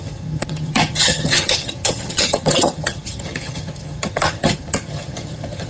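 Cardboard box tabs being pulled open by hand: a quick run of sharp clicks and scrapes in the first three seconds, then a couple more near the middle and one near the end.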